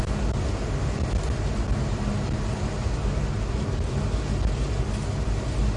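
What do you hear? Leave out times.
Steady low rumble of a car driving slowly through city streets, heard from inside: engine hum and tyre noise on asphalt.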